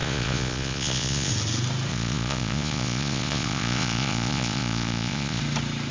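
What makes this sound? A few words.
vehicle engine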